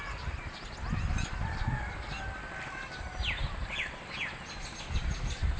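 Birds calling in the open, with three short, quick falling notes in the middle, over an uneven low rumble.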